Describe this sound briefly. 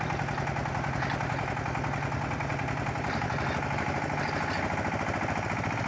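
Engine of a homemade 4x4 ledok hauler on a PS100 truck chassis running steadily as the truck drives slowly over rough dirt, with a fast, even knocking beat.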